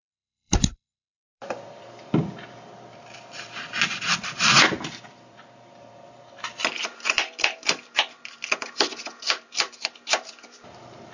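Knife slicing a raw apple held in the hand, without a cutting board: soft scrapes and cuts, then a quick run of crisp cuts about three a second. Two sharp clicks come about half a second in.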